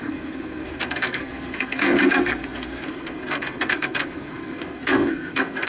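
A race truck's engine running low and steady, broken by a series of sharp clunks and rattles. The loudest clunk comes about two seconds in, with two more strong ones about five seconds in.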